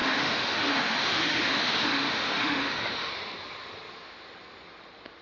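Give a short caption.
Red regional passenger train passing a level crossing at speed.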